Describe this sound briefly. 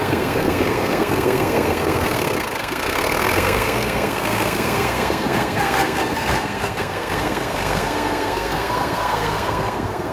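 Fiat 8066 tractor's diesel engine running under load as it works a front loader, its pitch rising and falling as the bucket is lifted and tipped. A few sharp knocks come through.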